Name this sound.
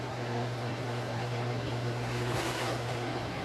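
bubble wrap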